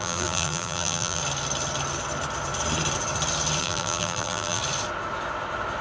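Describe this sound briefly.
A wood lathe spins a wooden blank while a hand-held gouge cuts it. The result is a continuous scraping, rasping hiss of the cutting over the low hum of the lathe.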